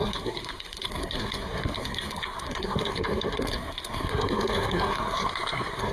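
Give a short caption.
Muffled water noise picked up by a submerged camera.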